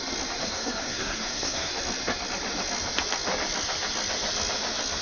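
Mammotion Yuka 2000 robotic lawnmower's electric motors running steadily as it resumes mowing long grass, heard as an even hiss and hum with a few faint ticks.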